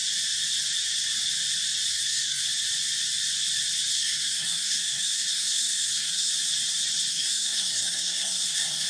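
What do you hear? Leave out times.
A steady high drone of insects throughout.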